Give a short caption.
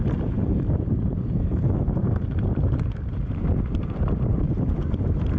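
Heavy wind rumble buffeting the microphone while riding a trail, with a few sharp clicks and rattles scattered through.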